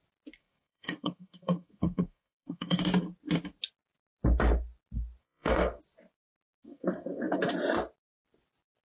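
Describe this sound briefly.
Steel machine-gun parts clicking and knocking as they are handled and set down on a wooden workbench, at irregular intervals, with a few heavier thumps.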